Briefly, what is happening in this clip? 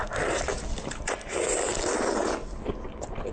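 Close-miked eating of marinated shrimp: wet clicks, crunching and chewing as the shells are pulled apart and bitten.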